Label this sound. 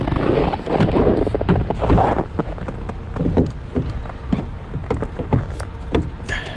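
charging cable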